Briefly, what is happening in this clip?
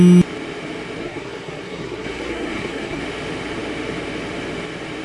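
Steady low room hum with short phone message sounds over it.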